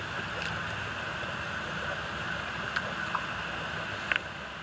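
Small clear plastic tarantula enclosure being handled, with a couple of light plastic clicks about three seconds in and a sharper click near the end, over a steady hiss of room noise.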